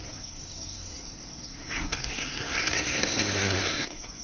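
Fishing line running off a spinning reel during a cast: a sharp click about two seconds in, then about two seconds of hiss that cuts off suddenly. A steady high insect trill sounds underneath.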